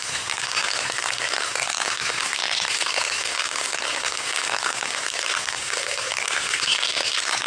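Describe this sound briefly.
Rain pattering on an umbrella held over the microphone: a dense, irregular crackle of drops.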